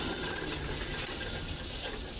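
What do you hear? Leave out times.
Metal lathe running with a cast iron hand wheel spinning in the chuck as the tool cuts a 30-degree chamfer on its rim: a steady running sound with a high whine.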